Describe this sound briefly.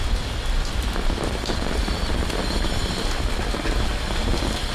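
Steady heavy tropical rain falling and pattering on surfaces, with a low rumble underneath.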